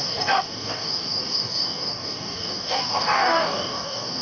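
Steady, high-pitched insect chorus, crickets trilling without a break. A short, louder noisy sound comes in about three seconds in.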